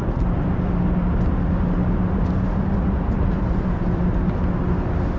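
Steady low rumble of city background noise with a constant low hum underneath, of the kind made by traffic or running machinery, and a few faint light ticks.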